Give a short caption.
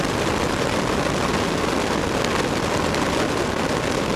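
Cessna 152 in flight, heard from a camera mounted outside the airframe: a steady, loud rush of wind over the housing mixed with the drone of its four-cylinder Lycoming engine.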